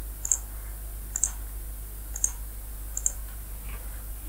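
Four faint computer mouse clicks, about one a second, over a steady low electrical hum.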